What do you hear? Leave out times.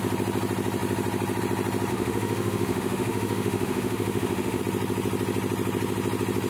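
Engine of a hydraulic auger soil-drilling rig running at a steady speed, its pitch unchanged throughout.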